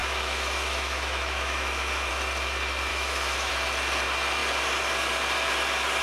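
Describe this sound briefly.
Diesel engines of road-paving machinery running steadily.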